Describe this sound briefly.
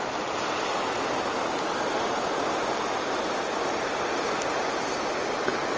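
Steady, even rush of a creek's flowing water.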